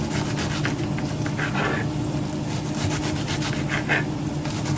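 Knife cutting cabbage on a cutting board: a run of quick, uneven slicing and scraping strokes.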